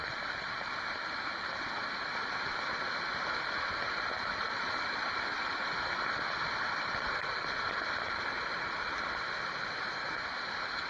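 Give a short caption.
Shallow river water rushing over rocks and pebbles in a steady hiss.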